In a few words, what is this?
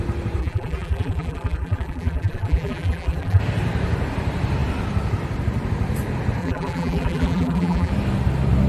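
motor vehicle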